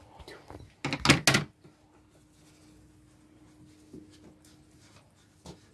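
A brief clatter of knocks a little over half a second in, then faint light taps and a small click near the end, from a plastic watercolour paint box and brush being handled on a table. A faint steady hum sits underneath.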